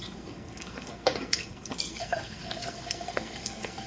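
Cola poured from a plastic bottle into a glass, fizzing with many small crackling ticks, plus light clicks of glass and plates, one sharper click about a second in.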